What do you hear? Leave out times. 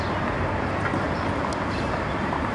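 Steady outdoor background noise.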